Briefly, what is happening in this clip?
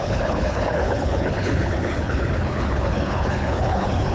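Double-stack intermodal freight train's container-laden well cars rolling past, a steady noise of steel wheels running on the rails.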